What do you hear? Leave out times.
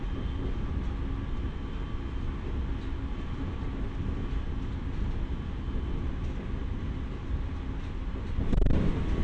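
Running sound inside the JR East E501 series electric motor car MoHa E501-2 at speed: a steady heavy rumble of wheels on rail with a faint whine from the traction motors.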